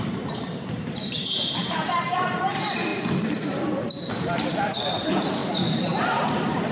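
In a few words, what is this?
basketball game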